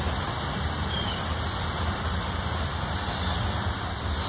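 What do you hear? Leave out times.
Steady rustling hiss of wind through tree foliage.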